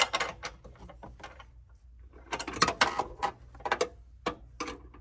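Ratchet wrench clicking in short runs of quick clicks, with pauses between, as a seatbelt anchor bolt is run in and tightened.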